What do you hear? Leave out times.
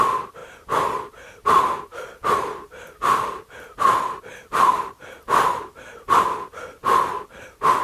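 Powerful, forceful breathing through an O-shaped mouth in a kundalini yoga kriya, each breath pushed from the navel.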